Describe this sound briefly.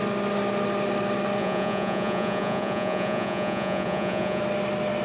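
Grove all-terrain mobile crane's diesel engine running steadily as it holds a suspended power transformer.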